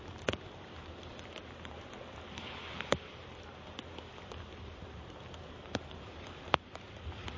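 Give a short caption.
Rain: scattered drops tick sharply and irregularly, a few of them louder, over a steady hiss with a low rumble beneath.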